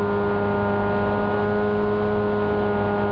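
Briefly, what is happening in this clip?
Electric motor and propeller of an FPV flying wing heard from its onboard camera, running at a steady throttle as a constant pitched hum over wind noise.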